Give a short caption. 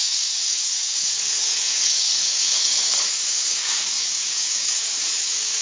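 15-inch-gauge live steam locomotive hissing steadily as it vents steam.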